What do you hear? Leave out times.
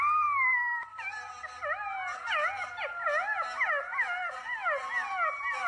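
A puppy howling, with its head raised.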